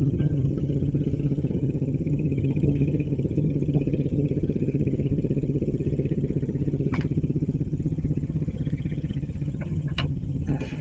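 A small engine running steadily, with a couple of short sharp clicks late on.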